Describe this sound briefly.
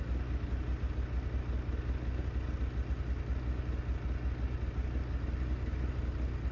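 Snowmobile engine running under throttle, revving briefly.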